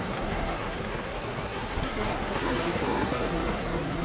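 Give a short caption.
Ocean water washing against a pier.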